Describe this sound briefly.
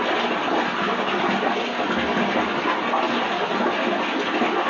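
Water running steadily from a bathroom sink tap while the face is washed.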